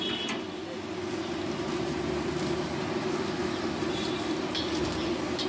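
Potato chops deep-frying in a large wok of oil: a steady sizzle over a constant low rumble, with a sharp click right at the start and a few light clicks near the end as a metal skimmer works the oil.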